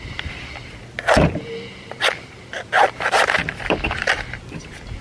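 Soaked ordinary wooden matches struck again and again on a matchbox's striker strip: about six short scrapes, the loudest about one and a half seconds in. The matches are too wet to catch.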